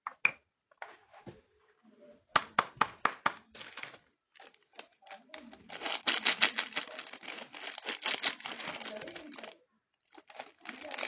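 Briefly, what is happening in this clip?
Plastic soap wrapper being handled and torn open: a run of sharp taps and clicks.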